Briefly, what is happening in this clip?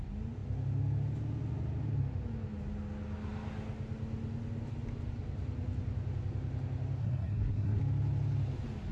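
Alexander Dennis Enviro400 MMC double-decker bus heard from inside the passenger cabin while moving: a loud, low engine drone with a whine that repeatedly rises and falls in pitch as the bus speeds up, changes gear and slows.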